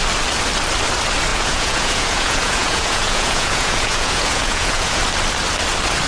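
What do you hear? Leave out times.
Steady rain falling on grapevine leaves, with many separate drops ticking close by over an even hiss.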